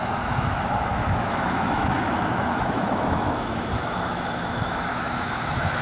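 Bigstick 60 radio-control model airplane's engine running steadily at low throttle as the plane comes in to land and rolls out on grass.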